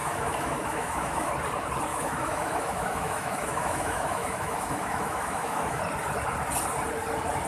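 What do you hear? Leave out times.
Steady rush of a shallow river running over rocky rapids.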